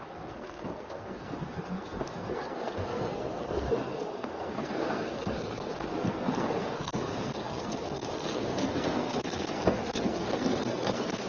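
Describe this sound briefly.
Sea water washing and splashing against a rocky breakwater, while a small fish is reeled in and swung out of the water onto the rocks.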